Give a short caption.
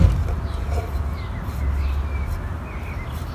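Labrador puppy chewing and pawing at a metal tin can: scattered clicks and knocks of teeth and claws on the tin.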